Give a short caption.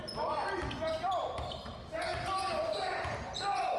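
Basketball game in a large gym: the ball bouncing on the hardwood floor, with players and spectators calling out, all echoing in the hall.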